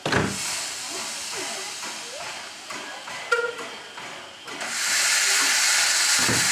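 Steam saddle-tank locomotive with its cylinder drain cocks open: a loud, steady hiss of steam starts about four and a half seconds in as it moves off. A thump comes just under half a second in and a sharp click about three and a half seconds in.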